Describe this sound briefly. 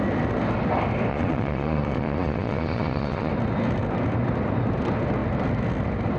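Cabin running noise of a 700 series Shinkansen at speed: a steady low rumble with an even rushing hiss over it, unchanging in level.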